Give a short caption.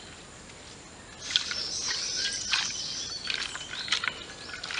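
Forest birds calling with repeated short high chirps and quick trills, over a steady high-pitched whine.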